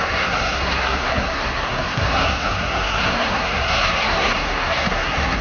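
John Deere 9RX 640 tracked tractor's engine running steadily under load while pulling a seed drill, a continuous even drone with a low hum beneath it.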